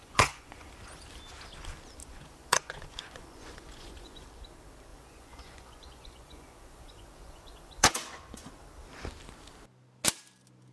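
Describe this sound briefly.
Remington Express .177 spring-piston break-barrel air rifle being readied and fired: several sharp clacks and the crack of the shot.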